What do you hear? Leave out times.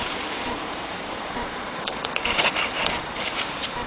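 Irregular light clicks and taps.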